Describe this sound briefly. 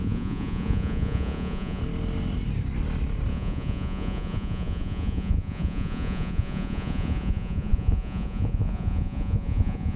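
Jawa motorcycles running under way, the engine rising in pitch through the gears several times over a heavy rush of wind on the microphone.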